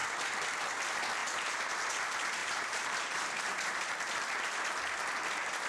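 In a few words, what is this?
applause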